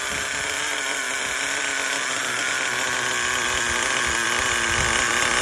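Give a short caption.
Small nitro (glow) engine of a 1/10 Kyosho on-road RC car idling steadily.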